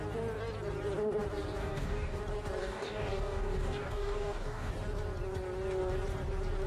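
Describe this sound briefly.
Hornets buzzing in a swarm around their paper nest, a steady drone.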